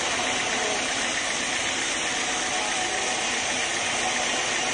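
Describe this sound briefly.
Band sawmill sawing lengthwise through a young teak log: the blade running steadily through the wood over the machine's motor.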